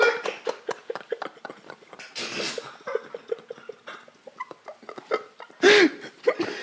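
Several men laughing helplessly, in short breathless pulses and gasps, with a louder burst of laughter about five and a half seconds in.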